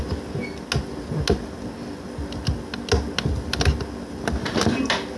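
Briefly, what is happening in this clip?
Scattered hand taps and clicks close to the microphone.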